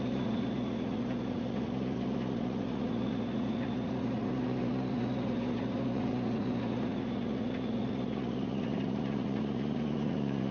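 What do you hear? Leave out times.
Glider launch winch engine revving up under load.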